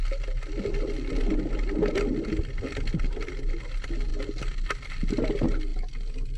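Water churning and sloshing close to the microphone in irregular swells, with scattered clicks, over a steady low hum.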